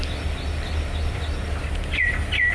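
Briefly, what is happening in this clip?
A bird chirping.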